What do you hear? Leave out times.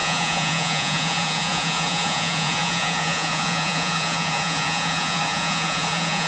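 Propane canister stove burner running steadily under a pot of water that is heating but not yet boiling, a constant even hiss with a low steady hum beneath it.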